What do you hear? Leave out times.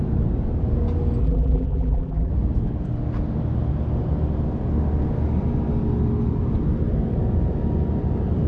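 Rooftop commercial HVAC package units running: a steady drone of fans and compressors with several humming tones, the mix of tones changing a few times.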